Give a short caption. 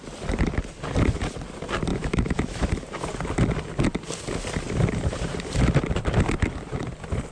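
Plastic ice-fishing sled dragged over crusted snow and through dry reeds, scraping and knocking unevenly, with footsteps crunching in the snow.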